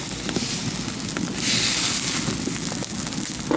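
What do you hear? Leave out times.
Wood fire crackling under a barbecue grill, with swells of sizzling as raw marinated pork ribs are laid on the hot grate.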